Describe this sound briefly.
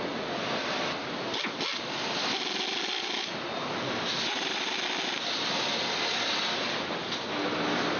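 Assembly-line factory noise with a cordless power driver running in short bursts as bolts are driven into a tractor's engine and transmission.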